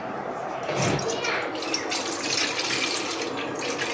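Water pumped through a plastic hose pouring into a stainless steel bowl: a steady splashing hiss. A sharp click comes at the very start.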